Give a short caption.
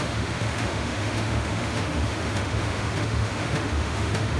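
ZD-F450 square-bottom paper bag machine running: a steady, dense mechanical clatter from its rollers and bag-folding mechanism over a low hum.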